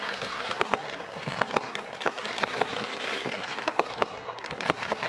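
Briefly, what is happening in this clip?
Fireworks display: a dense, continuous crackle of many small pops from crackling stars, with sharper reports scattered all through.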